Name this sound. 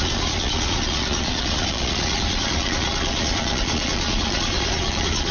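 car engine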